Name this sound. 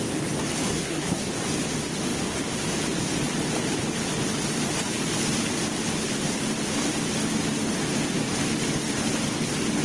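motorboat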